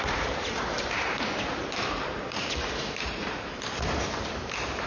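Table tennis rally: a quick series of sharp clicks as the ball is struck by the bats and bounces on the table, roughly two a second, with the loudest hit about four seconds in. A steady murmur of a large crowd lies underneath.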